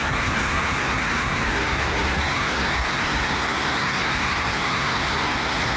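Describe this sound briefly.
Large waterfall plunging steeply over rock: a steady, loud rush of falling white water.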